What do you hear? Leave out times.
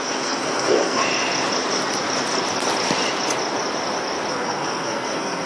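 Crickets trilling as a steady, unbroken high-pitched chorus, with a couple of faint brief clicks.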